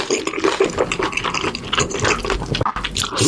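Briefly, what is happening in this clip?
Close-miked eating sounds: noodles in a thick sauce slurped and chewed, with wet, sticky mouth smacks and clicks following one another irregularly.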